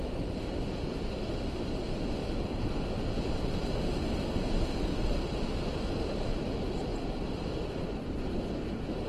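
Wind buffeting the microphone of an action camera carried through the air by a tandem paraglider in flight: a steady, deep rushing rumble that flutters constantly.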